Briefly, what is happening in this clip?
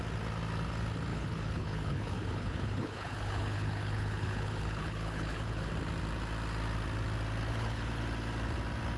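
John Deere 5042 D tractor's three-cylinder diesel engine running under load while pulling a fully loaded soil trolley.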